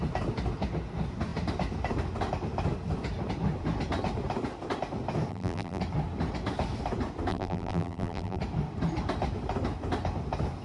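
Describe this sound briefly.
JR East E259 series Narita Express electric train passing close by, its wheels clacking steadily over rail joints.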